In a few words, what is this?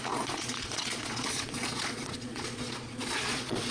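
card pack wrapper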